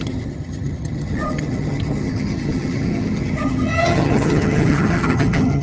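1954 Chevrolet tow truck running with its power take-off engaged, driving the wrecker's winch gear: a steady low mechanical drone that grows louder and heavier about three and a half seconds in as the PTO drive takes up. The sound shows the PTO works.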